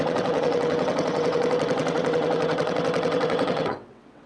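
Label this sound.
sewing machine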